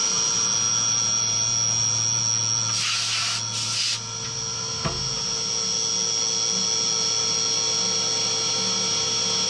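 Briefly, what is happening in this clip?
Skyfire SVM1 CNC vertical mill cutting aluminium under flood coolant.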